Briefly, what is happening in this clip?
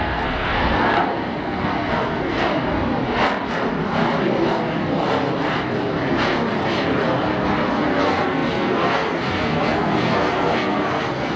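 Grumman F-14 Tomcat's jet engines roaring as it flies its display overhead, a dense rushing roar with a slowly sweeping, phasing tone.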